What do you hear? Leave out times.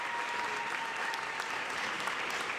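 Theatre audience applauding steadily, with a couple of long held shouts from individual voices carrying over the clapping.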